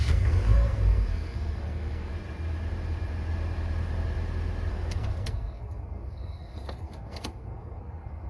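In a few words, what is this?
car engine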